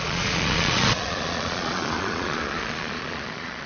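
Road traffic on a street: a car passing by, its tyre hiss slowly fading away. About a second in, a louder rushing noise cuts off suddenly.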